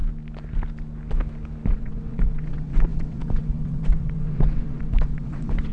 walk with surprise, Šturmovci, Slovenia - moment
walk with surprise - rise of a partridge